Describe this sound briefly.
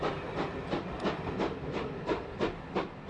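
GWR two-cylinder 4-6-0 steam locomotive No. 2999 'Lady of Legend' working a train.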